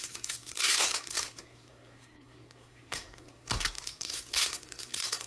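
Foil basketball-card pack wrappers being torn open and crinkled by hand, in three bursts of rustling with short pauses between.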